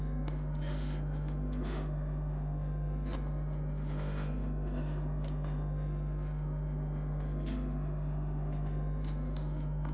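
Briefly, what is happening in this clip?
Close-up chewing and biting into a soft, cream-filled bun.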